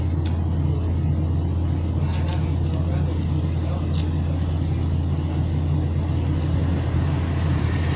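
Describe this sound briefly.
Steady low hum of an electric desk fan running, with occasional light clicks of a plastic spoon against a food container.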